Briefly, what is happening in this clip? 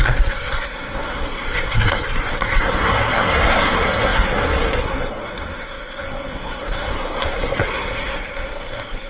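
Mountain bike rolling down a rough dirt trail: tyre noise and rattles and knocks from the bike over bumps, with wind buffeting the microphone.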